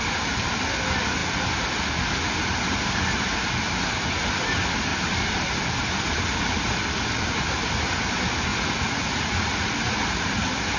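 Water cascading over the tiers of a large plaza fountain: a steady, unbroken rush of falling and splashing water.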